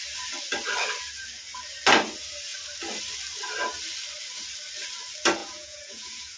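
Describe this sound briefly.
Cauliflower pieces sizzling in oil in a frying pan as a slotted steel spatula stirs them. A steady high sizzle runs under scrapes and a few sharp knocks of the spatula on the pan.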